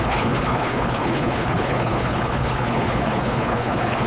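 Steady hum and hiss of electric fans and an air conditioner running in a small room. A few faint light clicks in the first second and a half.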